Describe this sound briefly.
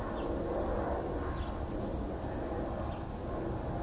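Water dribbling from a garden hose spray nozzle as a cat laps from it, over a low steady rumble.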